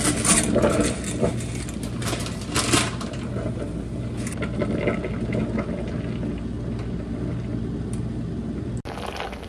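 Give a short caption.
Water boiling in a stainless steel pasta pot on the stovetop over a steady low hum, with a few clatters as dry spaghetti is pressed down into the pot.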